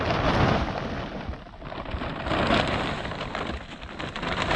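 Large plastic sheet crinkling and rustling as it is handled, shaken out and spread over a pile. The crackle swells and eases three times.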